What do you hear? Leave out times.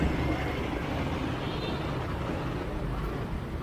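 Steady low rumble of a motorbike's engine and road noise mixed with surrounding street traffic, heard from a motorbike as it rides.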